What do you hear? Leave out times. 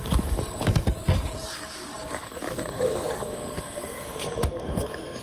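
Passengers' footsteps on the platform close to the microphone.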